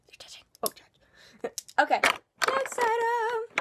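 A girl's voice: faint whispery sounds at first, then a loud vocal burst about two seconds in and a held, wavering sung note lasting about a second.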